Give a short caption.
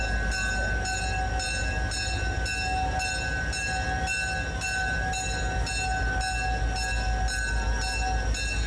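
EMD GP30 diesel locomotive rolling slowly in with its passenger train.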